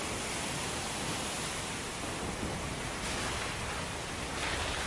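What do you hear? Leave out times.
Heavy thunderstorm.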